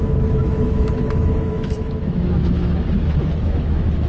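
Cabin noise inside an Airbus A380 taxiing on the ground: a steady low rumble with a few held tones, which shift lower about halfway through, and a few faint ticks.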